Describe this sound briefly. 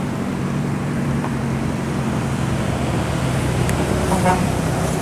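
Mercedes-Benz bus diesel engine running at low speed as the bus rolls slowly forward, a steady low hum.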